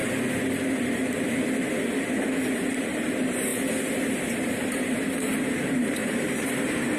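Steady mechanical rumble with a low hum, with a few faint clicks.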